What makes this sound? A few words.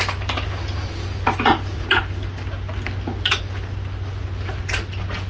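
screwdriver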